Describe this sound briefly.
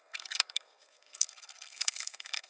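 Ratchet wrench and socket driving the bolts of a jacking rail into a car's underside, with metal tools clinking: many irregular clicks and ticks, often in quick clusters.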